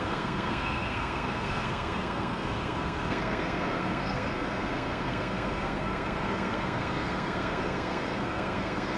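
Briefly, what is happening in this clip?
Airliner jet engines running steadily: an even rumble with a high whine held on several steady notes.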